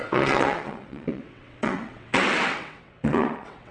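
Hammer blows on the coffee grinder's bent metal bottom plate against the edge of a workbench, tapping it straight: about six sharp strikes at an uneven pace, each ringing out briefly.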